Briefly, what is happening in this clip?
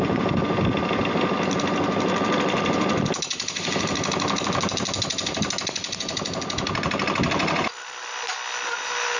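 Wood lathe spinning a blue epoxy-resin and jarrah bowl blank while a turning tool cuts into it: a loud, rough scraping and chattering as shavings come off. The sound changes abruptly several times.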